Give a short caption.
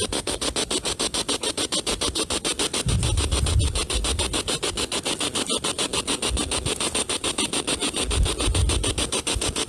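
Spirit box sweeping through radio stations.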